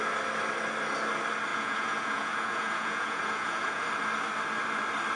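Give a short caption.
Milling machine converted to CNC.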